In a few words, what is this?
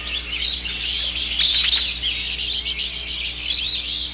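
birds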